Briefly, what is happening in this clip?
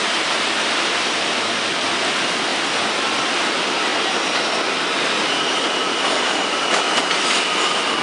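New York City subway train of R160A/R160B cars running into an underground station and past the platform: a steady rumble of wheels on rail.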